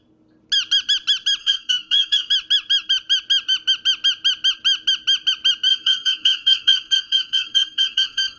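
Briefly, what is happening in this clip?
A bird calling in runs of rapid, evenly spaced notes at one steady pitch. The runs come in several bouts with short breaks.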